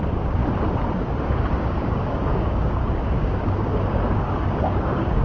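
Steady wind rumbling on the microphone over the wash of small sea waves against shoreline rocks.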